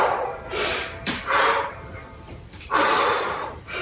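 Heavy breathing of a woman exercising: about five forceful, noisy breaths in a row, without voice, as she works through weighted sumo squats with heel raises.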